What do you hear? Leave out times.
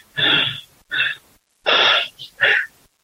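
A man breathing hard after exercise.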